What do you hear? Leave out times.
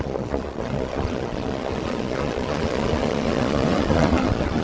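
JCB backhoe loader's diesel engine running, mixed with rushing river water and wind buffeting the microphone, as a steady noisy rumble.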